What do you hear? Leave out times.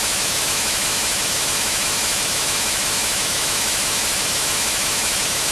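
Loud harsh static from corrupted audio data.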